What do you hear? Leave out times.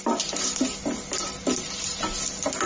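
Whole spices (shahjeera seeds, bay leaves, cinnamon, cardamom, cloves) sizzling and crackling in hot ghee in a nonstick pot, with a wooden spatula stirring and scraping them. The many small pops are the seeds crackling as the spices temper.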